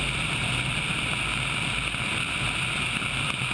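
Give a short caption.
Sikorsky HH-60 Pave Hawk helicopter in flight, heard from a camera mounted on its outside: a steady rush of airflow over the microphone mixed with rotor and engine noise.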